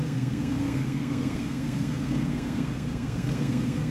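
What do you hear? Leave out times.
CFMOTO 450MT's parallel-twin engine running steadily while riding.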